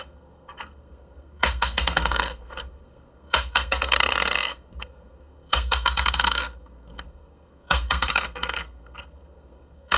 Sound effects > Objects / House appliances
METLImpt-Blue Snowball Microphone, CU Bolt, Drop Nicholas Judy TDC
A bolt drop.